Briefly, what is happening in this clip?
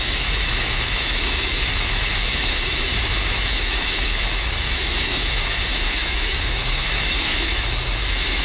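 Freefall wind rushing over a helmet-mounted camera as a wingsuit skydiver leaves a small plane. It is uneven.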